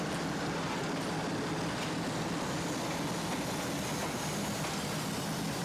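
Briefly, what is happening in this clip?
CFR Class 60 Sulzer-engined diesel-electric locomotive running close past, its engine and running gear loud.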